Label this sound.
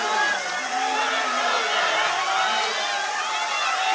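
crowd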